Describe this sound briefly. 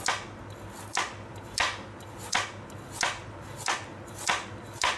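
Meat cleaver chopping a raw carrot into slices on a cutting board.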